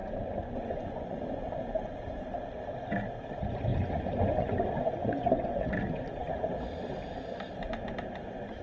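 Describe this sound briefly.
Scuba divers' exhaled regulator bubbles gurgling and rumbling, heard underwater.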